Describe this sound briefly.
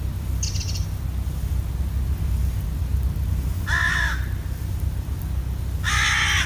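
A crow cawing.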